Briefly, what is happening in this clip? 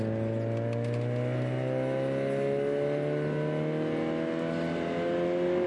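Nissan B13's 1.6-litre GA16 four-cylinder engine, heard from inside the cabin at full throttle on track.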